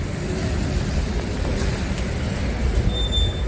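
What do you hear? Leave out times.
Low, uneven rumble of wind buffeting the microphone.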